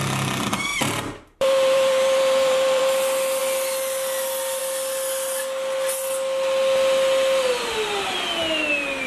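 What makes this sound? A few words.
mitre saw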